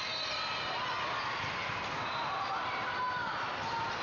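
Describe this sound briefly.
Indoor volleyball rally: the ball being struck and hitting the court now and then, over constant crowd chatter and shouts in a large hall.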